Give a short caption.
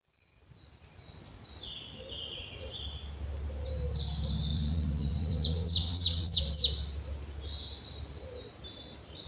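Songbirds singing, with quick trills of descending notes, over a low outdoor rumble.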